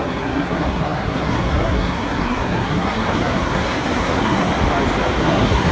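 Steady wind rumbling on the microphone, with the wash of ocean surf breaking on the beach below.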